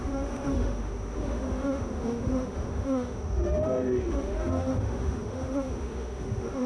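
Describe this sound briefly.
A cloud of honeybees buzzing close around the microphone, the hum bending up and down in pitch as single bees fly past, over a low rumble. The colony is agitated and defensive after its hive was opened.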